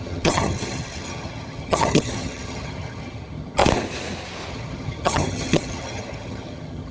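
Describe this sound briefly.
Aerial fireworks firing.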